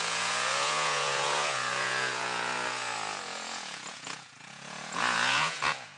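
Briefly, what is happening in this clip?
KTM EXC 250-F's four-stroke single-cylinder engine revving up and down while the bike is stuck in a bog.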